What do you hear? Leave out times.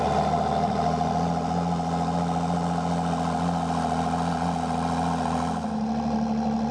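Car engine running steadily at idle.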